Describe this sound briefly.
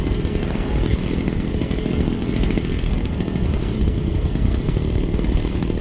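Petrol engine of a large RC model tow plane running steadily.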